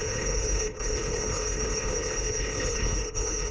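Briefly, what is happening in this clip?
Air-conditioner inverter compressor driven by a Daikin inverter PCB under test on the bench, giving a steady high-pitched electrical whine of several held pitches that does not change.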